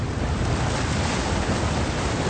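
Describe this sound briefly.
Wind buffeting the microphone over choppy sea.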